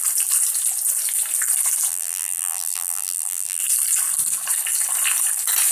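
Tadka sizzling in hot oil: curry leaves, chopped green chilies, cumin and mustard seeds frying with a steady high hiss and small crackles, louder once they are stirred about five and a half seconds in.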